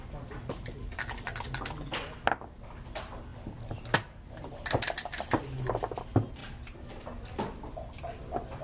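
Plastic backgammon checkers clacking as they are moved and set down on the board, with quick rattling runs of dice and single sharp clicks, one of them a game clock button pressed about four seconds in.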